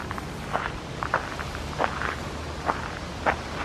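Footsteps of a person walking outdoors, short crunchy steps at about two a second, slightly uneven, over a low steady rumble.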